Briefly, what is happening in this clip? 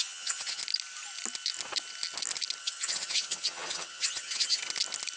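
Rapid, irregular light clicks and taps as cedar boxes are put together: wood pieces handled and set down and a pneumatic brad nailer firing, with a faint steady high tone underneath.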